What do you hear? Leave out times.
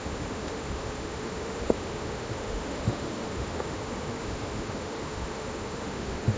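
Crickets chirring steadily, with a few faint clicks and taps as hands work a plastic syringe of bait paste.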